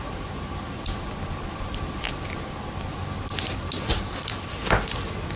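Small 5 mm magnet balls clicking against each other as fingers work on a sphere built from them: one sharp click about half a second in, another a second later, then a quick run of clicks and taps near the end.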